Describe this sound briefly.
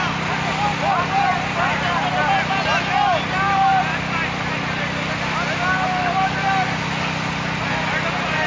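Indistinct voices of people talking across the field, too far away to make out words, over a steady low hum.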